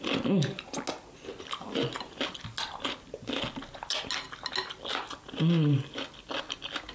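A person chewing deshelled king crab meat coated in seafood-boil sauce, with wet mouth smacks and many short scattered clicks, and fingers squishing in the sauce.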